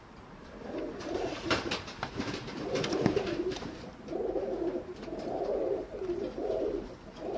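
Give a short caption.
Several Pakistani teddy pigeons cooing, their low rolling coos overlapping in repeated phrases. A few sharp clicks come through the cooing.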